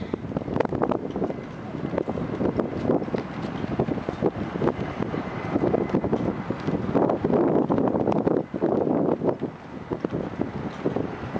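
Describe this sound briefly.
Gusting wind buffeting the camera's microphone, a continuous rumbling roar that swells and drops with the gusts.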